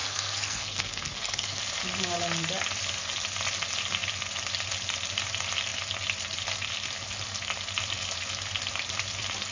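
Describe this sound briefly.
Potatoes frying in hot oil, half-cooked for maqlooba.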